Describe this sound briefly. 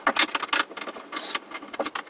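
Concealed cup hinges being fitted to a chipboard cabinet door: scattered light clicks and taps of the metal hinge parts and a hand screwdriver.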